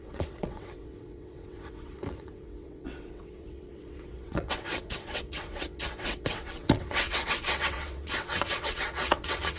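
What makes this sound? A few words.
shoe brush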